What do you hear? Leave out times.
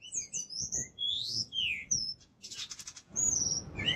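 Caged male pied bushchat (decu) singing prolifically. It gives a dense, unbroken run of quick whistled chirps that slide up and down, mixed with several harsh buzzy rattles.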